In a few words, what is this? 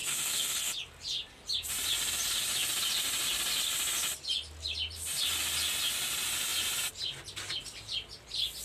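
spray paint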